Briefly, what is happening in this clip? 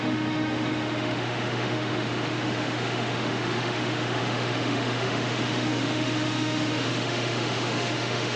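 Case IH 2388 combine's six-cylinder diesel running steadily.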